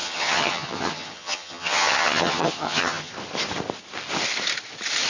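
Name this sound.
rake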